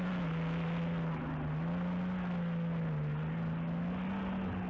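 Off-road SUV's engine revving hard and held high under heavy load as it climbs a muddy slope. The pitch stays nearly steady, dipping slightly now and then, and the sound is loud.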